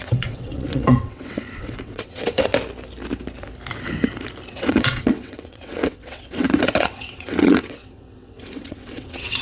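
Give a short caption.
A block of refrozen carbonated ice being bitten into and chewed close to the microphone.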